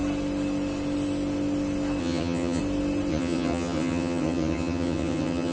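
A steady electrical hum made of a few fixed low tones, with no bird calls.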